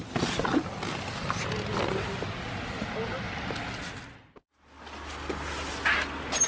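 A car door's inside handle clicks and the door unlatches just after the start, followed by a steady rush of outdoor noise. After a brief cut to silence comes a low steady hum.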